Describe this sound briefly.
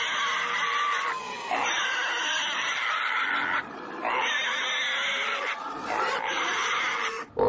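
Pigs squealing.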